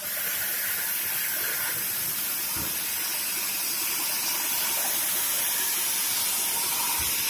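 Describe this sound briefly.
Sawmill carriage band saw cutting a log: a steady, hissing noise from the blade running through the wood.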